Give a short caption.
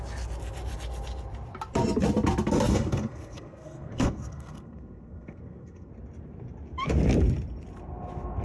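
Handling noises from working a pop-up camper shell and its gear: a string of knocks, clicks, rubs and scrapes.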